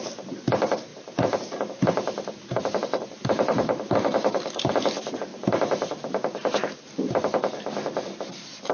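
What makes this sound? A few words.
foil rubbing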